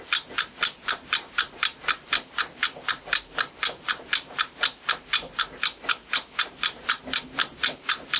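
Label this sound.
alarm clock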